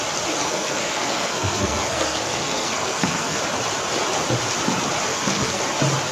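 Steady rush of water falling from a pool's water-play structure, with splashing from someone coming off the slide into the pool from about one and a half seconds in.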